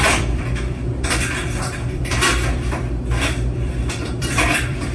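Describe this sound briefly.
Laundry machine running.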